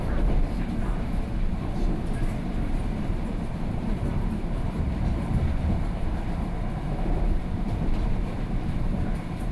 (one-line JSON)
{"title": "Pingzhen, Taoyuan County - Local Express", "date": "2013-08-14 16:03:00", "description": "from Puxin Station to Zhongli Station, Sony PCM D50 + Soundman OKM II", "latitude": "24.94", "longitude": "121.21", "altitude": "148", "timezone": "Asia/Taipei"}